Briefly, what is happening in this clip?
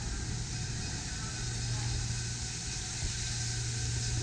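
A steady low mechanical hum, like an engine running, over a noisy outdoor background.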